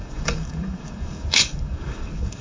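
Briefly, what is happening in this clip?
Light clicks and taps of small brass engine parts being handled and fitted together.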